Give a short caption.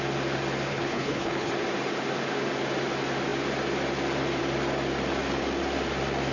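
Steady cockpit drone of a Lockheed L-188 Electra's four Allison 501 turboprops at climb power: a continuous low hum over even rushing noise, slowly swelling and fading.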